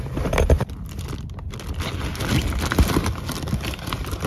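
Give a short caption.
Plastic breast-pump parts and a zip-top plastic bag being handled.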